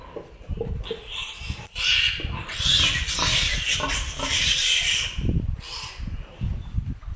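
Piglet squealing loudly while held and handled, starting suddenly about two seconds in and running for a few seconds, with a shorter squeal after it. Low bumps and rustles from the handling come before and after.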